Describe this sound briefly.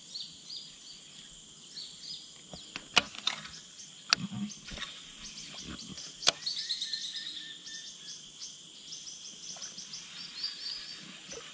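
Outdoor natural ambience.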